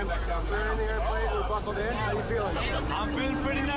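Small jump plane's engine running steadily, heard from inside the cabin as a low drone, with several people chattering over it.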